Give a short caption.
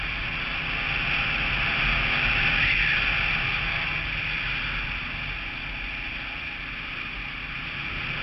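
Wind rushing over an onboard camera's microphone together with road noise from a moving vehicle, swelling and easing in slow waves as the speed changes.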